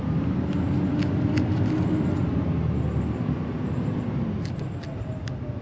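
An engine running steadily in the background, with a low hum that eases off about four and a half seconds in. Scattered sharp clicks and scrapes come from a knife cutting through the triggerfish's tough skin.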